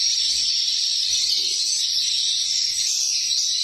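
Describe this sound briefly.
Recorded swiftlet calls played as a lure through tweeter speakers in a swiftlet house, a dense, continuous high chirping.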